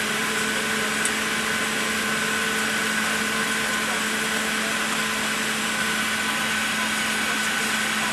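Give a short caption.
Steady cabin noise inside an Airbus A380 on the ground before takeoff.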